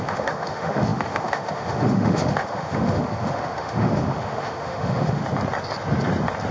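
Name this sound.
footsteps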